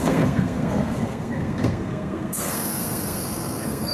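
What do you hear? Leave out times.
Piccadilly line 1973 Stock Tube train running along the platform: a steady rumble of wheels on rail, with some wheel squeal and clatter. Short bursts of air hiss come through several times.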